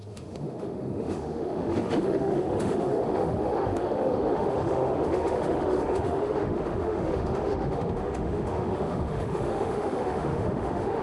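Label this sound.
miniature railway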